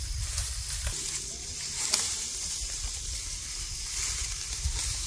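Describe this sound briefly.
Dry, ripe upland rice stalks and panicles rustling and crackling as they are harvested and bunched by hand, with frequent sharp crisp snaps over a steady hiss.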